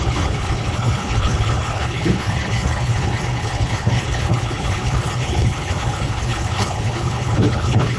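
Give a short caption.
Kitchen tap running steadily into a bowl of potatoes as they are rinsed by hand.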